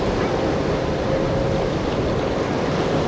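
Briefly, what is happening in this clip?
Steady wind noise on the microphone and churning surf, with the Mercury 350 outboard of a passing bowrider running underneath as it crosses choppy water.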